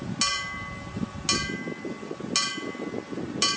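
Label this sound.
crossing bell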